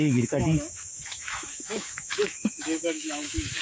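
Brief bursts of a person's voice in the first second and again near the end, over a steady high-pitched buzz of insects in the trees.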